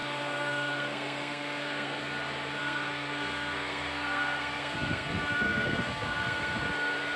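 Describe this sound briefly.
Electrolux Trilobite 2.0 robot vacuum cleaner running, its suction motor giving a steady whine over a rush of air as it cleans a concrete floor.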